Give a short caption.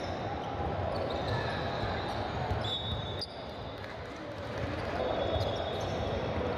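Basketball being dribbled on a hardwood gym floor, with sneakers squeaking on the court a few times and indistinct voices echoing in a large hall.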